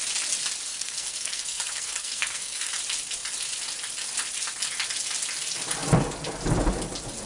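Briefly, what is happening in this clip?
Steady rain from a monsoon thunderstorm.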